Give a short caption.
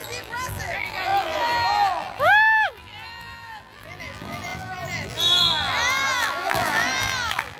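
Basketball play on a hardwood gym floor.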